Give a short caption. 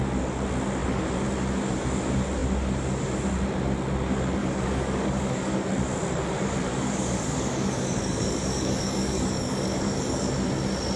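C-130 Hercules's four turboprop engines running as the aircraft taxis toward the listener: a steady, deep propeller drone that grows louder.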